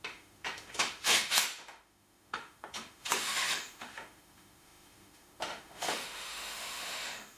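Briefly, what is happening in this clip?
Ryobi cordless drill/driver running bolts into a scooter's frame.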